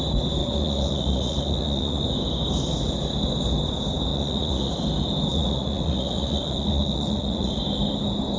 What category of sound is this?
Soundscapes > Nature